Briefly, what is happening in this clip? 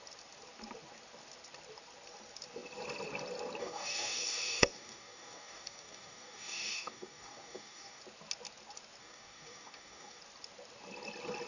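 Scuba diver breathing through a regulator underwater: short hissing inhalations alternate with longer bubbling exhalations, several breaths slowly spaced.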